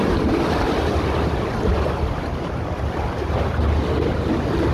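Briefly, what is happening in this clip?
Wind gusting against the microphone over the wash of small sea waves lapping below an overwater deck.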